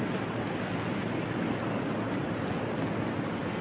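Steady shipboard ambience on a warship's open bridge at sea: a constant rush of wind and water over a low engine rumble.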